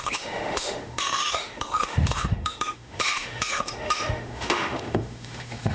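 A utensil scraping and clinking against a ceramic plate as chopped spinach is scraped off it into a mixing bowl: irregular scrapes and clicks, with a dull knock about two seconds in.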